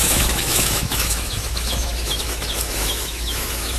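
Outdoor ambience with wind buffeting the phone's microphone as a steady low rumble and hiss, and a run of faint short high chirps, several a second, through the middle.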